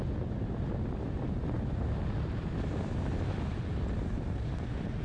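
Wind buffeting the microphone of a skier's action camera at about 25 mph: a loud, steady low rumble.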